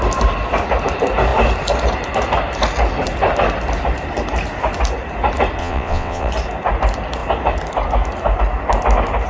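Departing 223 series 5500 electric train fading into the distance: a faint low rumble with scattered, irregular clicks and ticks.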